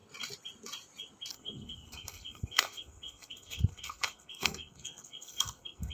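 Light clicks, taps and a few soft thuds of objects being handled on a tiled floor, with a thin high chirp repeating about four times a second behind them.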